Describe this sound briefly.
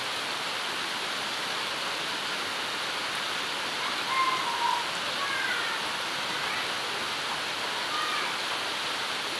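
Heavy rain falling steadily on tree foliage, a constant even hiss.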